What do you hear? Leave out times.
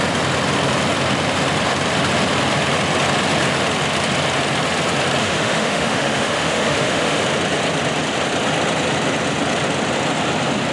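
Vintage farm tractors with mounted corn pickers harvesting standing corn: a steady engine drone under load mixed with the noise of the pickers working.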